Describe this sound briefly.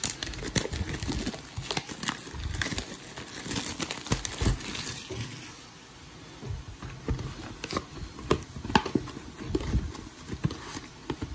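Plastic shrink wrap crinkling and tearing as it is peeled off a cardboard booster box.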